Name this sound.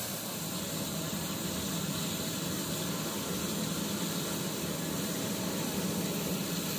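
turboprop engine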